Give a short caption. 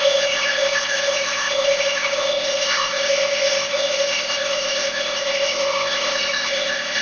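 Dremel rotary tool on a flex shaft running at steady speed with a steady whine, its diamond burr grinding into wet stone.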